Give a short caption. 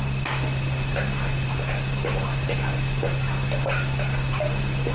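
Thick corn casserole batter being scooped from a mixing bowl into a cast iron Dutch oven.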